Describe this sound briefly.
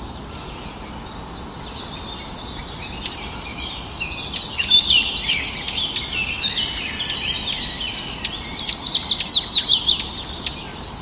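Birds singing and chirping.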